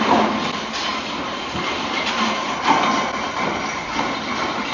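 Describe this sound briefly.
Landslide: loose rock and debris streaming down a steep, rain-soaked slope, a steady rush full of clattering stones.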